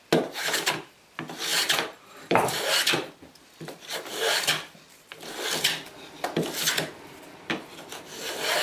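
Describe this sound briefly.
Metal bench plane cutting shavings from a wooden board: a run of push strokes, each a short rasping swish.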